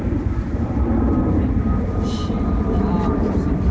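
Wind rumbling on the microphone, with a short swish about halfway through as a long surf-casting rod is whipped through an overhead cast.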